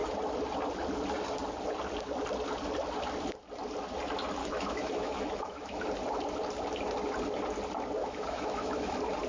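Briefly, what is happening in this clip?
Dry ice in a utility sink full of water, bubbling and gurgling continuously as it turns to gas.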